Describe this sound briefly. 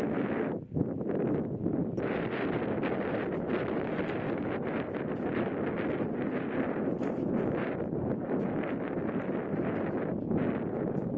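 Wind buffeting the camera microphone.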